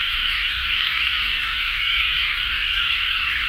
Frogs sound, Traffic Sound, Environmental Noise
Binaural recordings
Sony PCM D100+ Soundman OKM II + Zoom H6 MS